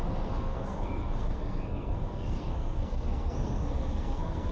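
Steady low rumble of outdoor city background noise, with a few faint, short high chirps scattered through it.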